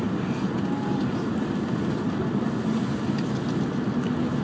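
Steady low rumble of an E5-series Shinkansen heard from inside a passenger car as the train rolls slowly out of a station, with a few faint clicks.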